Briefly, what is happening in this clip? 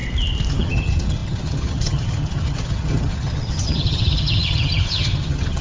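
Irregular sharp knocks of a machete striking and stripping shoots and branches on a pomegranate tree.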